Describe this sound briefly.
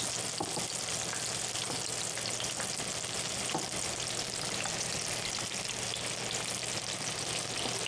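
Flour-coated quail frying breast side down in hot grease in a cast iron chicken fryer: a steady crackling sizzle, with now and then a sharper pop.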